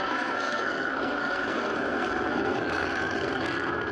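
Saab JAS 39 Gripen fighter's jet engine during a display flight, heard as a steady rushing noise that holds an even level.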